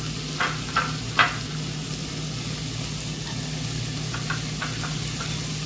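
Diced red onion and garlic sizzling in hot oil in a stainless steel pot, the first stage of a sofrito, with a steady hiss. A few light clicks and knocks come about a half to one and a half seconds in, and fainter ticks around four and a half seconds in.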